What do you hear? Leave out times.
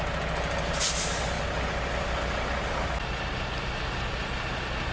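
MAN lorry's diesel engine idling close by, a steady low drone.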